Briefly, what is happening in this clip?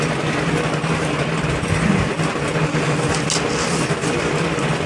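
Steady low hum.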